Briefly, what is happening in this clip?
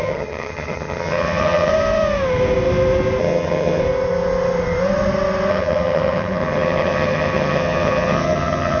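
Racing quadcopter's four BrotherHobby Returner R5 2306 2650 kV brushless motors spinning 6-inch propellers on a 5S battery, heard from the onboard camera: a pitched whine that rises and falls with the throttle.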